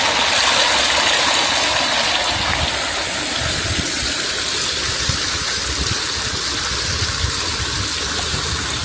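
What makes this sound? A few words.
fountain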